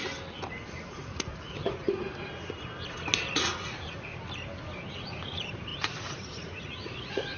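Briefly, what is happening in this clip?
Small birds chirping and calling all through.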